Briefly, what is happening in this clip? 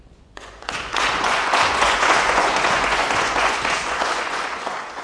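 Audience applauding.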